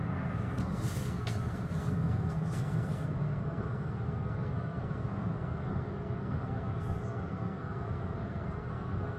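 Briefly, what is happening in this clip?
Metro-North commuter train running along the track: a steady low rumble of wheels on rails.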